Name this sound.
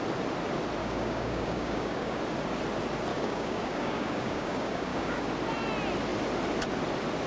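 ocean surf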